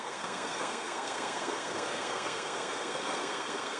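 Shallow, fast mountain river rushing steadily over a stony gravel bed.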